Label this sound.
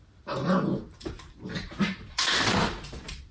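dog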